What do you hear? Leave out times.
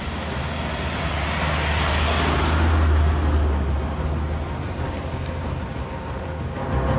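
Four-wheel drives passing one at a time on a gravel dirt track, engine and tyres on loose stones.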